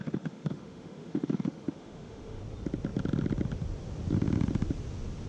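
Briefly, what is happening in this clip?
River water sloshing and splashing around a wading angler, in irregular crackly bursts.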